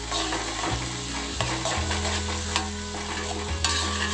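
Sliced shallots, garlic, chilli and tomato sizzling in hot oil in a metal wok, stirred with a metal spatula that scrapes and clicks against the pan.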